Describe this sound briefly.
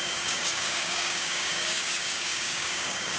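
Laube Magnum Force high-velocity pet dryer blowing steadily through its hose and nozzle while drying a dog's coat: a constant rush of air with a steady high motor whine.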